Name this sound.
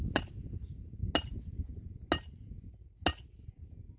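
hammer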